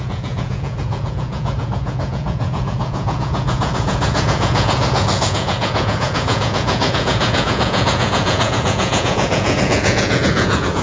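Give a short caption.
Steam locomotive approaching under power, its sound growing steadily louder as it comes close, over a steady low rumble.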